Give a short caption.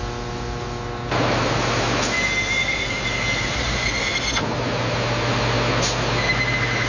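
Steady machine hum.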